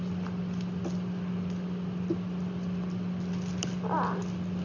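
Crunchy slime squishing and faintly crackling as it is squeezed and pulled apart by hand, with a sharp click and a short squelch near the end, over a steady low hum.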